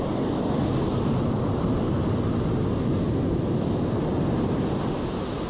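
Surf breaking and washing up a sandy beach, a loud steady rush, with wind buffeting the microphone.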